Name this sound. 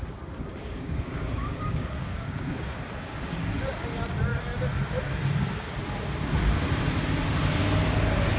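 wind and traffic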